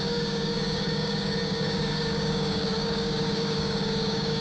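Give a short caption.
250-size quadcopter's motors and propellers, a loud steady whine picked up by the onboard camera.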